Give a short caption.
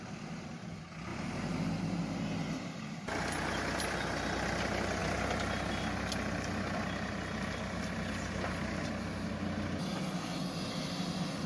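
Diesel engines of a JCB 3DX backhoe loader and a farm tractor running steadily under load while digging and hauling soil.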